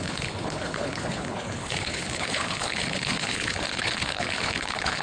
Stadtkern, Essen, Deutschland - essen, kettwigerstr, water play fountain
At the city pedestrian area. The sound of a playful water fountain, that can be activated by the feet.
In der City Fussgängerzone. Der Klang eines Wasserspiels, das mit den Füßen aktiviert werden kann. Im Hintergrund Passanten und Verkehr von einer kleinen Nebenstraße.
Projekt - Stadtklang//: Hörorte - topographic field recordings and social ambiences
Essen, Germany